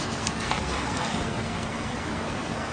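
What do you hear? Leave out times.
A cleaver slicing through a seared ribeye steak on a wooden board.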